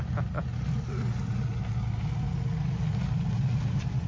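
Turbocharged 1835 cc air-cooled VW Beetle flat-four running at low speed as the Baja Bug drives up and pulls in close, a deep, steady engine rumble.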